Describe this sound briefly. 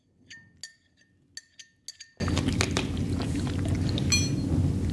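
A cat chewing and licking raw meat.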